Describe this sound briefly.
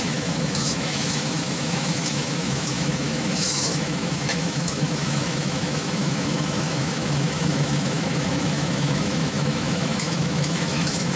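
Chicken, pork and okra sizzling in a wok as a spatula stir-fries them, with steady frying hiss and scattered clicks and scrapes of the spatula against the pan.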